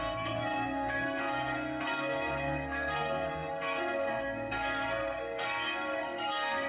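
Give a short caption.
A peal of several church bells ringing together, strike after strike with long ringing decays.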